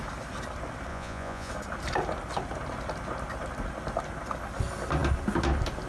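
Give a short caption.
Wooden spatula stirring chunks of beef, potato and carrot in a pot of stew.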